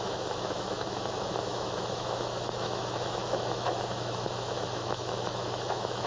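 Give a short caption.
Steady hiss and crackle of an old film soundtrack, with scattered faint ticks.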